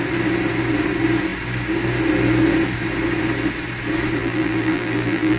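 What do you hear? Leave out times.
Steady mechanical hum of a running motor.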